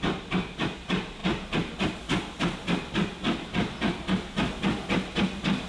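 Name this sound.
steam locomotive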